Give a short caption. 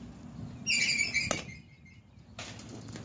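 Batting-cage pitching machine giving a brief, loud, high squeal as it throws a softball.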